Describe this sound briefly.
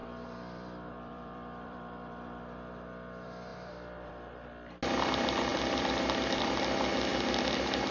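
Nespresso Vertuo coffee machine brewing.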